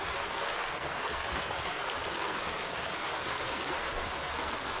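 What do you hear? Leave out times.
Stream water running steadily, mixed with the swishing and sloshing of water and gravel swirled in a gold pan.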